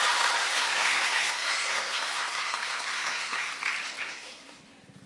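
Live theatre audience applauding, the clapping gradually dying away near the end.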